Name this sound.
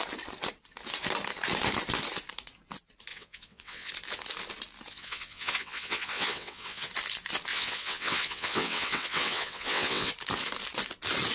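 candy wrapper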